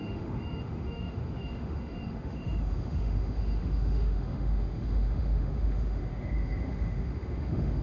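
Subway train running at the station: a steady rumble that deepens and grows louder about two and a half seconds in. A faint high tone pulses about twice a second through the first half.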